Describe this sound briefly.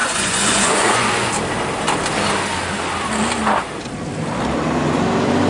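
A car engine starting and revving, its pitch rising and falling.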